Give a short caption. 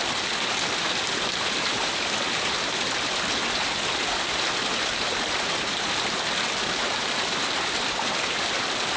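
Small waterfall and stream running over rocks: a steady, even rush of water.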